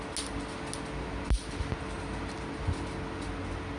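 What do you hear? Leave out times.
Small plastic clicks and taps of a plug, a power meter and cables being handled.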